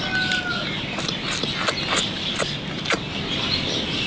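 A person eating fried dried fish close to the microphone: chewing and lip-smacking, with four sharp smacks between about two and three seconds in.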